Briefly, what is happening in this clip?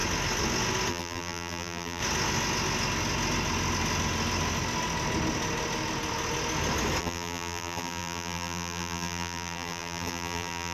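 MAN Lion's Classic city bus's D0826 LOH six-cylinder turbodiesel running steadily at idle, heard from inside the passenger cabin; a loud, noisy diesel.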